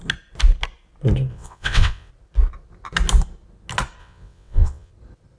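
Computer keyboard keys clacking in short irregular clusters, a dozen or so presses, stopping about five seconds in.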